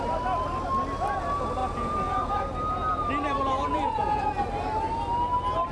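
Emergency vehicle siren wailing in a slow rise and fall: it climbs for about three seconds, drops for nearly two, then climbs again. Many people talk at once underneath it.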